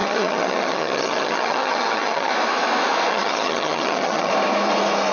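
Steady whirring hiss from a radio-controlled Mercedes-Benz Arocs model truck with a Joskin tank, driving on dirt while spraying water from the tank.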